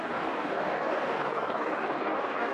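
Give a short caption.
Airbus A320-214 jet engines (CFM56 turbofans) running at high power as the airliner rolls for takeoff.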